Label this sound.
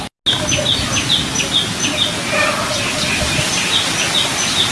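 bird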